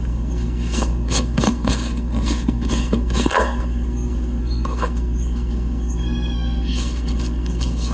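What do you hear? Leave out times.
Small plastic measuring cups and the formula tub clicking and knocking as they are handled, in a few clusters.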